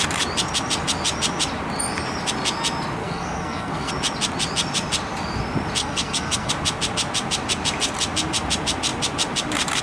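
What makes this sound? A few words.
brown shrike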